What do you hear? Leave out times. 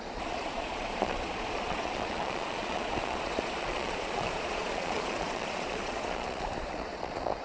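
Gray Wolf River rushing steadily below the trail.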